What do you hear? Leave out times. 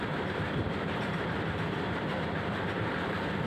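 Steady running noise of a moving train heard from inside the carriage, wheels rolling on the rails.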